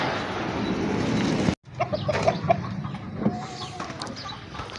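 A steady rushing noise that cuts off abruptly about two seconds in, followed by a rooster clucking: a few short clucks, then one longer call.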